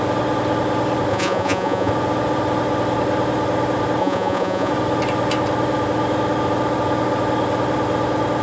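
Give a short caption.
Steady machine hum, even and unbroken, with a couple of faint clicks as the shot-up aluminium pop can is handled.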